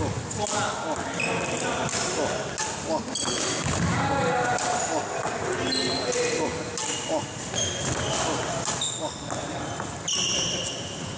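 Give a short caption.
Court shoes repeatedly squeaking and thudding on a wooden hall floor as a badminton player runs fast footwork drills, in quick uneven steps.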